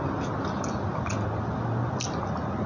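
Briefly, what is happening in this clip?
A person eating quickly, chewing and biting food, with a few sharp clicks scattered through. A steady low hum sits underneath.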